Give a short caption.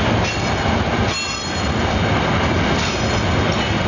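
Loaded freight cars of a long freight train rolling steadily past: a continuous rumble of steel wheels on the rails, with a few sharp clicks as wheels cross rail joints.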